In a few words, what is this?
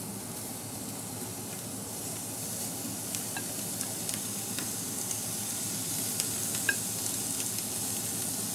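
sizzling food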